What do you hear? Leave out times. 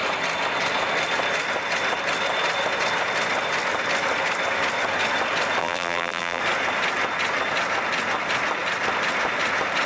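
Automatic window envelope patching machine running: a loud, steady mechanical clatter of rapid strokes, with a thin high whine.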